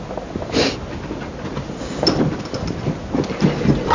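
Dogs playing: a short breathy sound about half a second in, small scuffling noises, and a louder noisy outburst from the dogs near the end.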